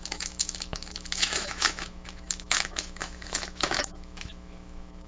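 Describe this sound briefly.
Foil wrapper of an Upper Deck hockey card pack crinkling and tearing as it is handled and opened.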